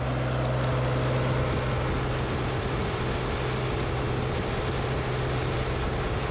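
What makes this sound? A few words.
tractor engine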